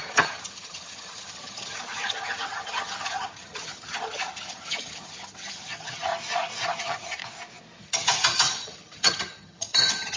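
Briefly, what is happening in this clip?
Cooking utensils stirring and scraping beaten egg in a nonstick frying pan, with clinks and scrapes against the pan in bursts, the loudest in the first two-thirds.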